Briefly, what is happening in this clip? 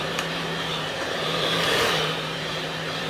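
Handheld hair dryer running steadily, blowing on freshly washed hair.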